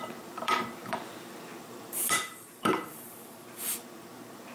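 A glass beer bottle being opened on a table: several separate sharp clicks and knocks as the bottle and opener are handled and the crown cap is pried off.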